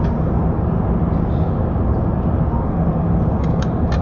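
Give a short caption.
Steady cabin noise inside an Airbus A350-900 on descent, heard from a window seat by the wing: an even rush of airflow and Rolls-Royce Trent XWB engine noise with a low hum underneath.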